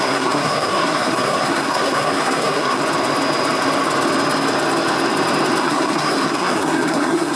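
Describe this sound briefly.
Vertical milling machine running, its motor and variable-speed vari-disc pulley drive making a rattle and squeaks with a steady high whine: the vari-discs are bent out of shape.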